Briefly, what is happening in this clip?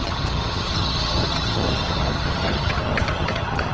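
Outdoor background noise: a steady low rumble with a few scattered clicks and brief chirps.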